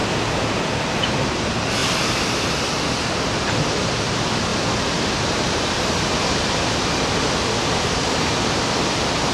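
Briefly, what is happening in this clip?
Steady rushing noise from a Metro-North M4 electric multiple-unit commuter train as it slows to a stop alongside the platform.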